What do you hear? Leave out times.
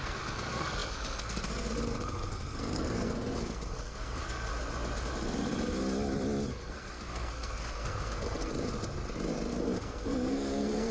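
KTM 300 two-stroke dirt bike engine being ridden on a trail, revving up and down again and again as the throttle is opened and shut, over a steady low rumble.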